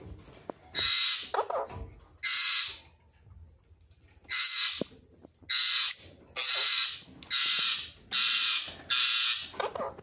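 A parrot giving a series of about eight loud, harsh screeches, each about half a second long, coming faster in the second half.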